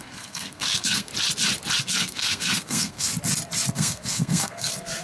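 Cumin and coriander seeds being ground on a stone slab with a cylindrical stone roller (sil-nora): rhythmic rasping strokes of stone on stone, about three a second, growing loud about a second in.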